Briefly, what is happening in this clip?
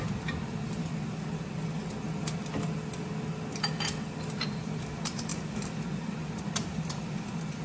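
Light clinks and taps of kitchen utensils and a stainless canister being handled beside a stove.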